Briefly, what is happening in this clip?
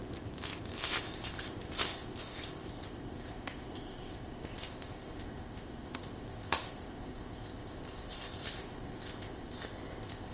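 Clear tape being peeled off a painted canvas and handled: scattered sharp crackles and clicks over a soft rustle.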